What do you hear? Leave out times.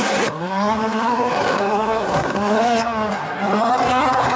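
Ford Fiesta rally car's engine revving hard, its pitch sweeping up and down through gear changes and throttle blips, with tyres skidding and squealing as the car slides sideways.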